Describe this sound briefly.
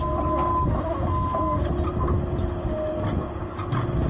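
Excavator's diesel engine running steadily while it works through debris.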